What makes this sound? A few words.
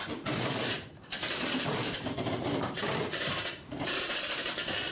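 noisemaker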